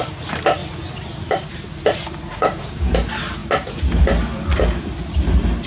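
Light, irregular clicking and clattering, several knocks a second, as a baby monkey climbs over a bicycle's plastic basket and metal frame. A low rumble comes in about halfway.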